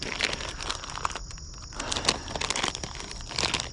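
Plastic Berkley PowerBait bait package crinkling and rustling in the hands as it is handled, in irregular crackles.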